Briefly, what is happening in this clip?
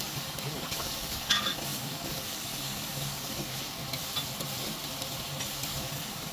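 Beef intestines sizzling steadily on a charcoal grill's wire mesh.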